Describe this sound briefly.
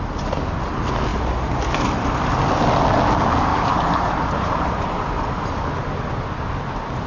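City street traffic: cars passing in a continuous wash of noise.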